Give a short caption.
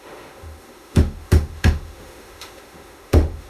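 Four sharp hammer blows breaking away drywall.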